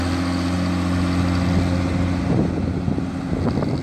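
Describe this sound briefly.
Tata Hitachi EX-110 long-reach excavator's diesel engine running steadily.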